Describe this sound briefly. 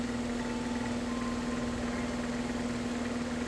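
Steady machine hum with one strong low tone that does not change, and faint short higher notes here and there.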